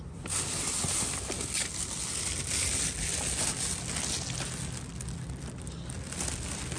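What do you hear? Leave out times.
Insulated food delivery bag with a foil lining and a paper receipt rustling and crinkling as it is handled, with scattered small knocks.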